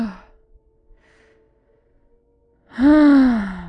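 A person's loud voiced sigh about three seconds in, falling steadily in pitch, with a shorter falling vocal sound right at the start.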